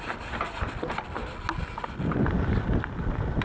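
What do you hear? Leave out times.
Wind rushing over the handlebar camera's microphone, with tyre rumble and clattering from an Ibis Mojo HD3 mountain bike riding a dirt singletrack.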